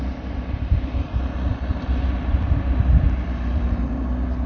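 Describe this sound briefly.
Caterpillar 312 hydraulic excavator's diesel engine running steadily while it loads earth into a dump truck.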